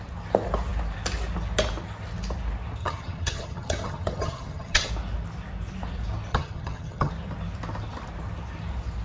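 Wooden spatula knocking and scraping against a metal wok while stirring wet food, irregular taps with a few sharper knocks; the taps thin out about seven and a half seconds in. A steady low hum lies beneath.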